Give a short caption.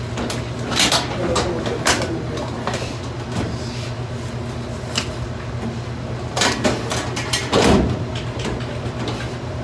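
Papers and office items being handled on a desk.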